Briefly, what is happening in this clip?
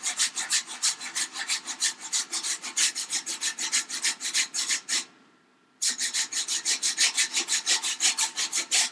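Hand file rasping back and forth along the rough edge of a small wooden frame, shaving it down.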